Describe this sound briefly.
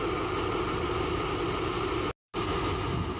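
Alsthom diesel-electric locomotive's diesel engine running steadily with a low hum.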